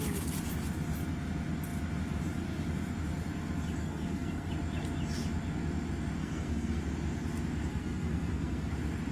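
Steady low drone of a distant engine, with a faint even hum over it and no change in pitch.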